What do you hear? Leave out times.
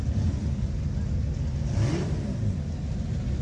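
Engines of several vintage pre-war racing cars running at idle together: a steady low rumble.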